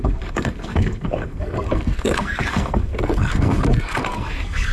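Water slapping and knocking against the hull of a drifting jet ski in irregular bursts, over a low rumble of wind on the microphone.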